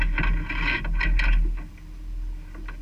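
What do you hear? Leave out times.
A steady low rumble with many irregular clicks and knocks over it.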